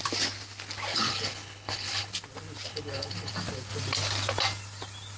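Shotgun being handled and readied at the stand, with a few sharp metallic clicks near the end, over faint voices and a steady low hum; no shot is fired.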